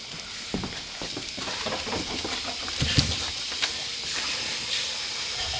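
Rubbing and scraping noise from a harness-mounted GoPro on a small dog, as fur brushes against the camera while the dog moves. Scattered clicks and knocks run through it, the loudest a little after two and a half seconds in.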